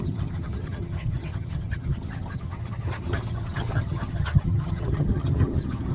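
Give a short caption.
Several dogs play-wrestling: panting and scuffling on wood chips, with a few short vocal sounds.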